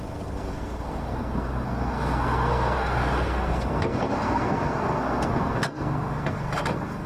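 A car door shutting with a sharp knock, then a few sharp clicks as the car's bonnet catch is released and the bonnet lifted, over a steady low rumble.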